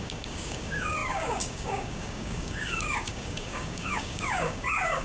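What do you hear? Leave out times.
Yorkiepoo puppies whimpering and yipping as they play-wrestle: a string of short, high cries, each falling in pitch, coming one after another.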